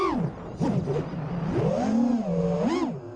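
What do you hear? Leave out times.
FPV racing quadcopter's brushless motors and propellers whining, the pitch swooping up and down again and again with each throttle punch, over a rush of prop wash and wind, heard from the GoPro mounted on the drone.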